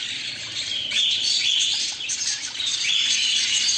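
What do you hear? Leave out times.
Several caged budgerigars chattering and warbling together: a dense, continuous stream of short, high chirps.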